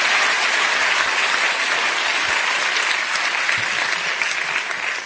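Audience applauding, steady throughout and dying away near the end.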